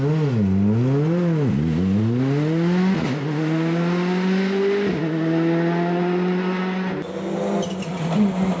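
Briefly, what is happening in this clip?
Citroën C3 R5 rally car's turbocharged 1.6-litre four-cylinder engine driven hard. Its pitch climbs through the gears and drops sharply under braking and downshifts, again and again as it passes through the bends.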